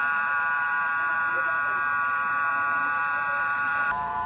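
A loud, steady buzzing tone with many overtones, with people's voices faintly beneath it. About three and a half seconds in, the tone changes abruptly to a different pitch.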